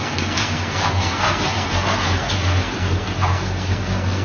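A hand-held eraser is rubbed back and forth across a whiteboard, wiping off marker writing: a run of quick, dry rubbing strokes.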